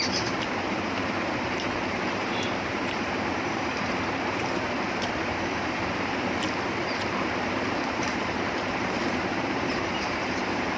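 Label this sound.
eating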